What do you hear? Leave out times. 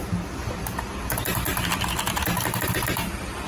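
Typing on the keys of a Keychron K3 V2 low-profile mechanical keyboard.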